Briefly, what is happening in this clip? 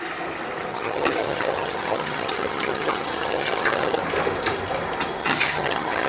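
Water spraying from a handheld bidet shower onto a leather hiking boot and splashing into a toilet bowl as the boot is rinsed clean.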